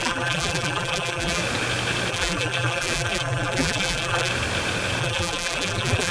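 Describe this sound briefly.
Typing on a computer keyboard.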